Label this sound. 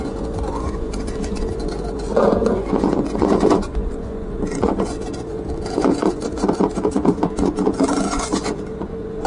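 pan scraping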